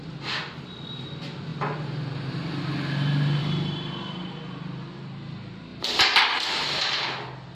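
Carrom striker flicked across a carrom board, with a loud cluster of sharp clacks about six seconds in as it hits the coins, and a few lighter wooden clicks earlier on. A low hum runs underneath and swells around three seconds in.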